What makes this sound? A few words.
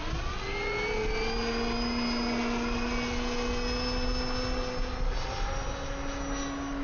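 RC airplane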